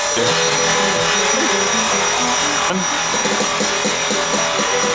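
Electric Blade 400 RC helicopter running with a single counterweighted main rotor blade, motor and rotor turning steadily. It makes a steady high whine over a rushing noise.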